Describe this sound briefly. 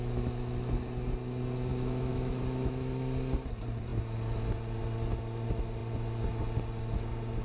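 Suzuki GSR750 motorcycle's inline-four engine under way, over wind and road rush.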